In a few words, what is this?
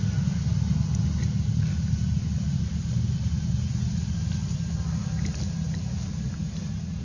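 rumble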